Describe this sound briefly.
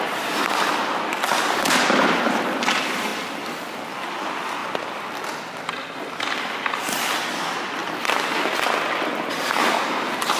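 Hockey goalie's skate blades scraping and hissing on the ice in a run of pushes and stops, with sharp clacks of pads and stick meeting the ice.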